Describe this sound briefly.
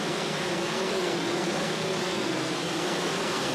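Light Modified pulling tractor's racing engine at full throttle under load, pulling the sled.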